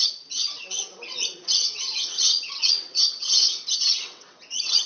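Caged red-and-blue lories screeching: harsh, high calls, several a second, one after another, with a short lull near the end.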